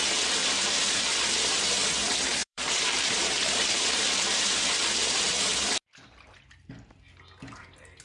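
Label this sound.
hiss, water splashing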